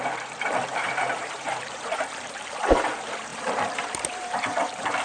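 Water splashing and trickling as a Huina 1550 RC excavator moves its tracks and bucket through a shallow muddy stream, with a single thump about three seconds in.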